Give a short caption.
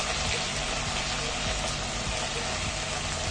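Bitter gourd (karela) pieces sizzling in hot mustard oil in a kadai, a steady loud hiss that starts as they go into the oil.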